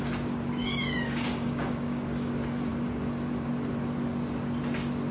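A kitten gives one short, high meow about half a second in, over a steady low hum.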